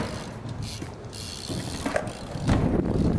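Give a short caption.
BMX bike rolling and coasting on a concrete skatepark floor, its rear hub's freewheel clicking over the noise of the tyres.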